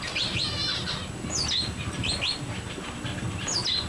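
Birds calling: short, sharp, high-pitched chirps about once a second, with a quick run of rapid chirps about half a second in and a downward-slurred call just before the end.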